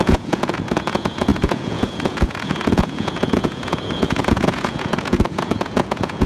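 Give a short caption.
Fireworks display: a rapid, unbroken barrage of launches and bangs from several firework tubes fired from the ground, with crackling bursts overhead.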